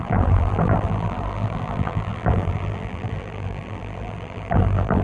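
Aerial firework shells bursting in a display: a series of booms, two about half a second apart near the start, one about two seconds in, and two more close together near the end.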